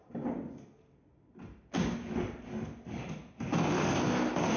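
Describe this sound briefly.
Scraping and knocking on a window frame as it is worked by hand.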